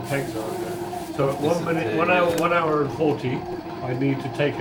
neoscenes: Rod's bread maker